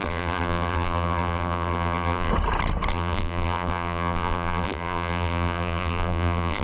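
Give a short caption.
Steady wind and road rumble from a camera mounted on a moving bicycle in city traffic, with frequent small clicks and knocks as the bike goes over the bumps of the street.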